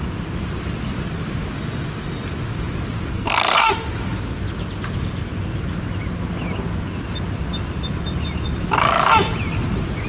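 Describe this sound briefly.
A sandhill crane calling.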